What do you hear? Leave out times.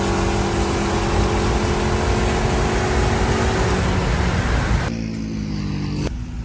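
A car engine under hard acceleration, pitch climbing steadily through each gear and dropping back at each upshift, several times over, with wind and road noise, heard from inside a moving car.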